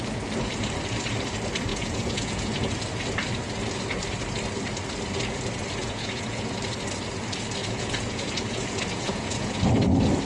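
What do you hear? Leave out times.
Steady rain falling.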